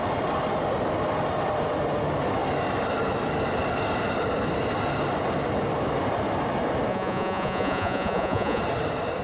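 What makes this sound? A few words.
level crossing bell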